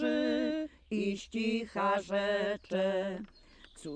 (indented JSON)
{
  "title": "Loryniec - Piosenka O jak mi teskno",
  "date": "2014-07-20 12:26:00",
  "description": "Piosenka nagrana w ramach projektu : \"Dźwiękohistorie. Badania nad pamięcią dźwiękową Kaszubów\".",
  "latitude": "54.05",
  "longitude": "17.89",
  "altitude": "138",
  "timezone": "Europe/Warsaw"
}